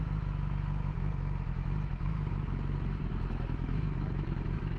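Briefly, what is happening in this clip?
Yamaha R6 inline-four motorcycle engine heard from the saddle while riding.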